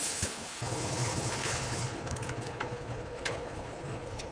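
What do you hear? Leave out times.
Factory floor ambience.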